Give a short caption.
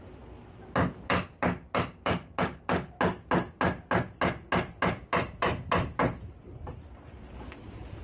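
A wooden mallet striking a carving chisel into a wooden board.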